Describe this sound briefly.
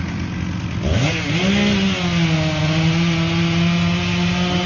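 Chainsaw cutting into a tree trunk.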